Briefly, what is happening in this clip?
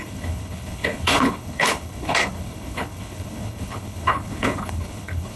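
Phillips screwdriver turning a screw out of a plastic router case: faint, irregular small clicks.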